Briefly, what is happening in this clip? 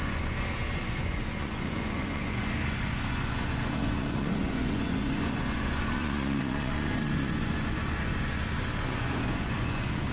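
ATV engines running.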